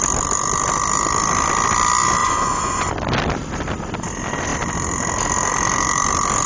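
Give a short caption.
Wind buffeting the microphone on a moving motorcycle, over the bike's running and the surrounding road traffic. A steady high whine comes and goes several times.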